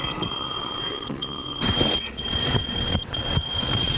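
Pager beeping: a steady high tone in beeps of just under a second with short gaps, five times, then stopping a little before the end.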